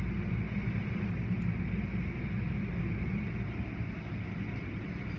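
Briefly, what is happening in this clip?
Automatic tunnel car wash machinery running.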